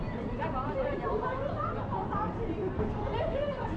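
Nearby pedestrians chatting as they walk: several voices talking, becoming clearer about half a second in, over a steady low city-street background.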